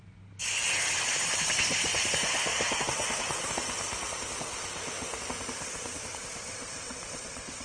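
A still-hot rusty steel bolt quenched in water, setting off a loud, sudden sizzling hiss about half a second in as the water boils against the metal. The hiss slowly fades as the bolt cools.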